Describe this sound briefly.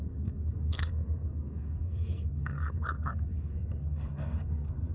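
Metal cat-food can handled and its food scraped out onto the lid on concrete.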